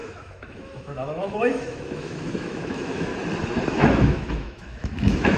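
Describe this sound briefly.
Hard plastic rear wheels of a drift trike rolling and sliding on a concrete floor, a rough rumble that rises and falls, with several sharp thumps and indistinct voices in an echoing room.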